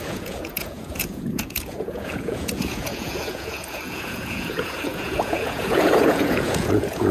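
Spinning reel being worked after a cast: a few sharp clicks about a second in, then the reel cranked, over the steady trickle of a creek. A louder rustle comes near the end.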